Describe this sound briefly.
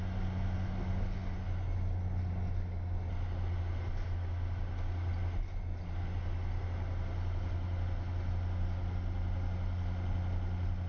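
IC CE200 school bus with a Navistar VT365 V8 turbodiesel, cruising at steady speed, heard from the driver's seat: a steady low engine drone with road noise and a few brief knocks.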